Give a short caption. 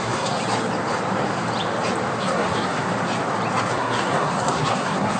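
A dog whining faintly over a steady background hiss, with scattered light clicks.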